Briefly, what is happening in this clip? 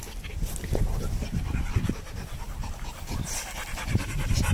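A large dog panting rapidly, close up.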